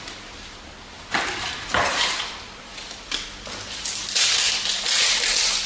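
Foil wrapper of a Magic: The Gathering booster pack crinkling and crackling as it is handled and torn open. The sound starts about a second in and is loudest in the second half.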